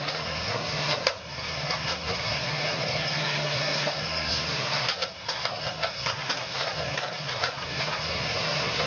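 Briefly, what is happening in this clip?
Bobcat 751 skid steer's diesel engine running steadily, with short stretches of knocking and clatter a few times through.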